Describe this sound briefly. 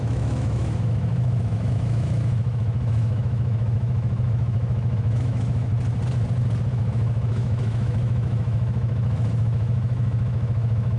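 ATV engine running steadily at low revs while the quad crawls through a deep muddy rut, with only small changes in engine speed.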